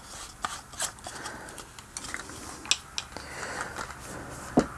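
Telescopic selfie stick being handled and extended: sections sliding and rubbing, with a handful of small sharp clicks.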